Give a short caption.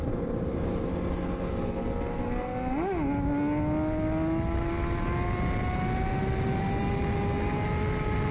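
Superbike engine heard from on board, pulling hard at high speed, its pitch climbing slowly and steadily.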